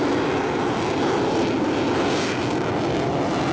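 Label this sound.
jet engine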